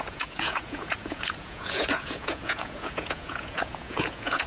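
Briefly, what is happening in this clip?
A boy chewing ripe jackfruit flesh right at the microphone.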